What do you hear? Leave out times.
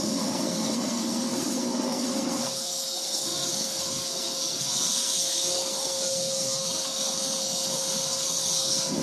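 A small shop vacuum with a hose blows air into the intake of a homemade jet engine, giving a steady motor whine under rushing air.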